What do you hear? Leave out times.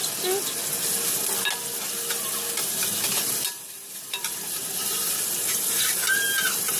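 A spatula stirring and scraping food frying in a pot, with steady sizzling and frequent clicks of the utensil against the pot.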